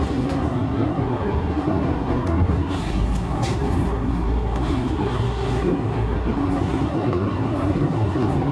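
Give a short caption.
Tram running on street track, heard from the driver's cab.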